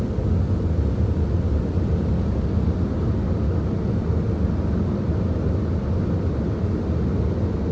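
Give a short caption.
Car wash air dryers blowing, heard loud from inside the car.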